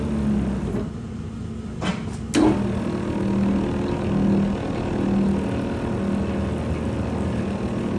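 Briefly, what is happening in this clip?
Metal lathe running steadily with a pulsing hum while a knurling tool rolls a coarse diamond knurl into a ductile iron workpiece. A few sharp clicks and two brief dips break the hum.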